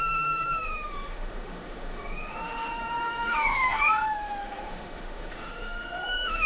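Dog whining: a string of long, high, wavering whines, one to two seconds each, with a sharp wobble in pitch about halfway through and a falling whine near the end.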